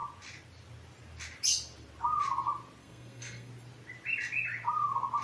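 Zebra dove (perkutut) cooing: three short, rippling coo phrases about two and a half seconds apart, the last preceded by a higher note.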